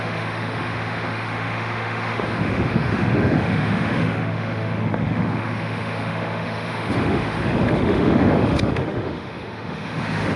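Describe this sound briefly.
Small diesel tractor engine running steadily while pulling a mouldboard plough through soil.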